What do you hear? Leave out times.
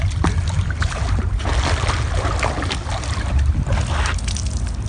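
Pool water sloshing and lapping in an inflatable pool, with scattered clicks and rustles as a wet rabbit climbs onto plastic sheeting at the edge.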